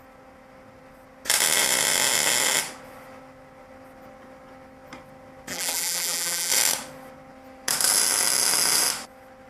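MIG welder arc-welding 14-gauge steel square tubing: three short welds, each about a second long, with a faint steady hum between them.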